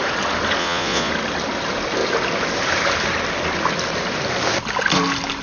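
Steady wash and splashing of water around an inflatable PVC boat pushed by an electric trolling motor, dying away about four and a half seconds in as the boat comes into the bank. Then one sharp knock.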